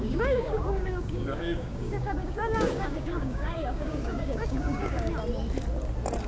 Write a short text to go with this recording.
After a schoolday, the train is arriving in Court-St-Etienne station. It's a "Desiro", a new train, running here since a few monthes. Map location is into a no man's land. That's normal. There's a new platform here (finished in mid-2014.